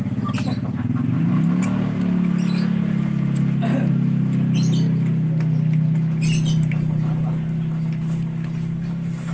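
Refrigeration vacuum pump running steadily while it evacuates a refrigerator's sealed system before the refrigerant charge. About one and a half seconds in its hum shifts and settles lower and steadier, and it stops at the very end.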